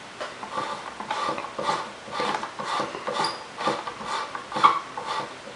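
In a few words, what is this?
rod wrapping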